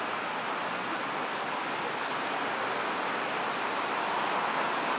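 A steady, even rushing noise with no distinct events in it, swelling slightly about four seconds in.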